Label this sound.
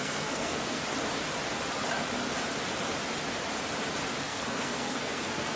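rain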